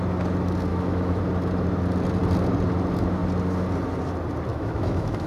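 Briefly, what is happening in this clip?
Vehicle engine running with steady road and tyre noise while climbing a mountain road; the engine hum drops away and comes back a few times.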